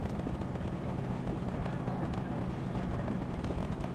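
Boat engine running steadily at sea, a constant low hum under the rush of wind and water.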